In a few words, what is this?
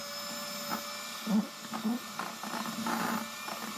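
hand mixer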